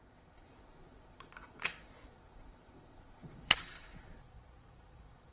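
Two sharp, short clicks about two seconds apart, the second the louder with a brief ring after it, and a few faint ticks just before the first: small metal tools or watch parts being set down and handled on a watchmaker's bench.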